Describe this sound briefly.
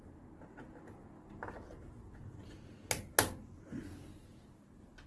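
Memory modules (RAM sticks) being pressed into motherboard DIMM slots, giving a few sharp plastic clicks as the slot latches snap shut.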